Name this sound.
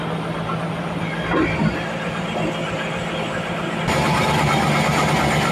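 engine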